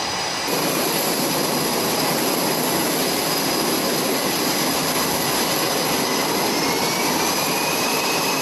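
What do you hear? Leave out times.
Jet aircraft engines running on a carrier flight deck.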